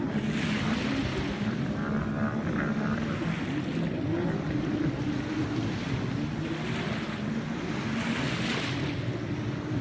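Distant racing runabout jet skis' engines droning, their pitch rising and falling as they run the course, over choppy lake water and wind on the microphone, with gusts of hiss about half a second in and near the end.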